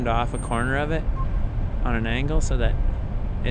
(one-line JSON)
{"title": "East Village, Calgary, AB, Canada - Shovel Art Installation", "date": "2012-04-09 19:54:00", "description": "This is my Village\nTomas Jonsson", "latitude": "51.05", "longitude": "-114.05", "altitude": "1042", "timezone": "America/Edmonton"}